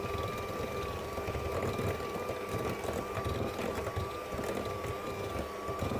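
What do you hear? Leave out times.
Electric mixer beating milk into creamed butter and sugar: a motor whine that steps up in pitch several times as the speed is raised, with scattered clicks and knocks.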